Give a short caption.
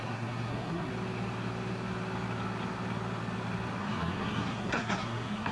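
Engine of a heavy construction machine running steadily.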